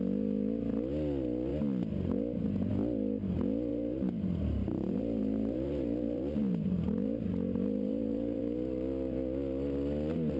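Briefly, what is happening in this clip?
Honda CRF450R dirt bike's single-cylinder four-stroke engine under a rider's throttle, heard close from the bike.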